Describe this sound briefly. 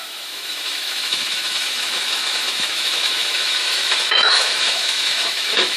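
Potato and onion taco filling sizzling in oil in a frying pan while a wooden spoon stirs and scrapes through it.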